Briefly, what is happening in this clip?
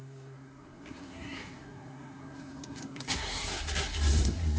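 Datsun 510 cold start: a steady hum with a few sharp clicks.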